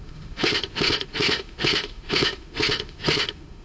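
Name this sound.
airsoft gun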